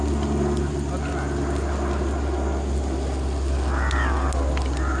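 Steady low motor hum, with a brief higher-pitched sound about three and a half seconds in.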